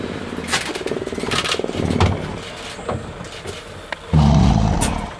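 Lion growling in a rough, pulsing rumble, then a loud deep grunt about four seconds in that fades within a second.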